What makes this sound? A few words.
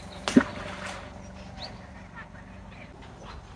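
lead splash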